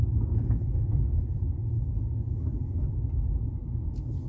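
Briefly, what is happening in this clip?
Inside a Mazda 5 driving on a rough gravel road: a steady low rumble of tyres and engine, with scattered clicks and knocks from stones and rattles.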